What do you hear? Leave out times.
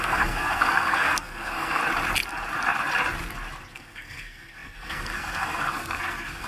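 Dishwasher spray arms jetting water over the dishes and racks, heard from inside the tub: a loud, steady hiss of spray and splashing with scattered sharp ticks.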